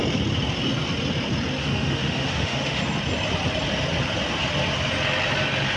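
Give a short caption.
Steady rushing road noise from a moving vehicle: wind, tyre and engine rumble blended together.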